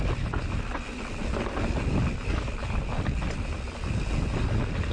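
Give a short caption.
Mountain bike descending a dirt forest trail: wind rushing over the bike-mounted microphone and tyres rolling on dirt, with frequent short knocks and rattles from the bike over bumps.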